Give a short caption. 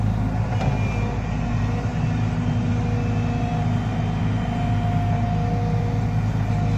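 JCB tracked excavator's diesel engine running steadily under working load as it digs wet, sticky mud.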